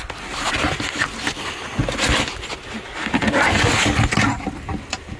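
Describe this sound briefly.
Handling noise from a plastic water jug being lifted and fitted under a birch sap spile: irregular scrapes, knocks and rustles against the bark.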